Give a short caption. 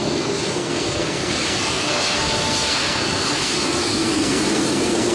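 Boeing 787 jet engines during the landing rollout.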